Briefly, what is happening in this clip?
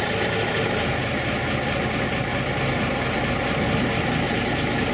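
Diesel engine of the small narrow-gauge diesel locomotive Badger idling steadily, heard close beside its cab.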